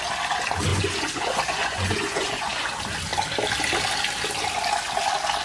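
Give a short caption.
Cold water from a kitchen tap running steadily into a saucepan of freshly boiled eggs in a stainless-steel sink, splashing as it cools them down.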